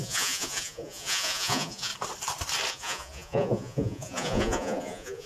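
A knife scraping and prising frozen meat out of a plastic tray, with irregular crackling and scraping and a sharp knock about three seconds in, as the meat goes into a plastic bucket.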